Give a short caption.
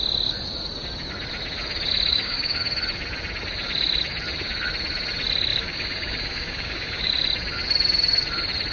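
Night-time chorus of calling animals.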